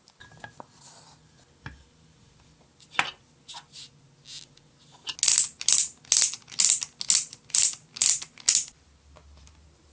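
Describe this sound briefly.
Metal spiral push drill worked by hand.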